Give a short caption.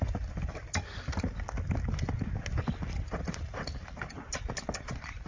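Hoofbeats of a ridden overo horse cantering on packed dirt: an uneven run of dull thuds.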